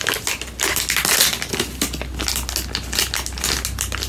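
Foil blind-bag packet crinkling as it is handled and torn open: a run of irregular crackles, loudest about one and a half seconds in.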